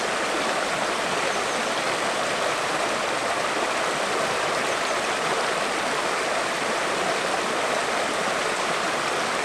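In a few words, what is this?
stream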